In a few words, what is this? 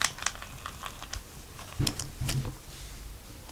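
toy mouse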